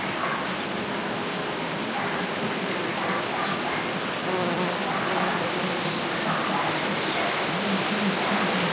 bee buzzing
insect, buzzing, bee